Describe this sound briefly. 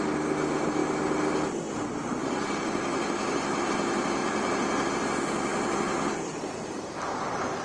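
Small passenger ferry's engine running steadily while under way, its note shifting a few times, with wind noise on the microphone.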